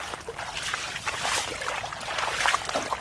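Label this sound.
wading footsteps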